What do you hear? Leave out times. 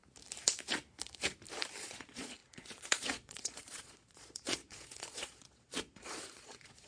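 Hands squeezing, poking and stretching glossy slime, giving irregular sticky clicks and crackling pops.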